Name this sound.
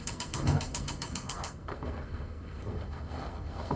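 gas stove igniter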